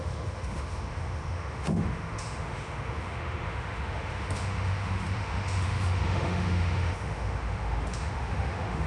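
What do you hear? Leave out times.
Knocks and light clicks from someone working inside a car's cabin, over a low rumble.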